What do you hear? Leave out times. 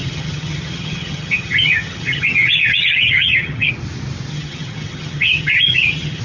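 Caged red-whiskered bulbuls singing.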